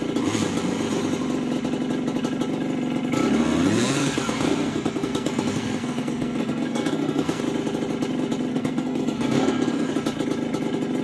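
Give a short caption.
Motorcycle engine running while riding.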